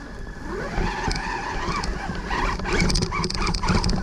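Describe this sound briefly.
Onboard sound of a Traxxas 1/16 Summit electric RC truck driving through long grass: the motor and gears whine, rising and falling in pitch with the throttle, over the swish of grass against the truck.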